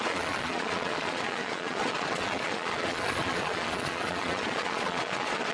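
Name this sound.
rain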